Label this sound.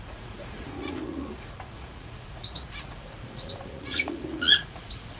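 birds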